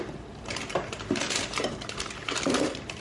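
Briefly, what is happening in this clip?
Supplies being handled and set down in a clear plastic storage bin: irregular clicks, taps and knocks of a jar and boxes against plastic.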